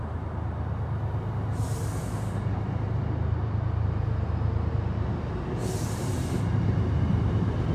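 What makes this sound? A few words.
train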